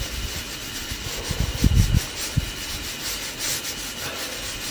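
Hands rubbing together to warm them: a run of dry rubbing strokes over a faint steady hiss from the camp stove heating a pressure cooker, with a couple of soft low thumps about two seconds in.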